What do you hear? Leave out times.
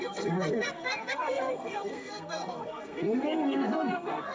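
A group of people talking and calling out over one another.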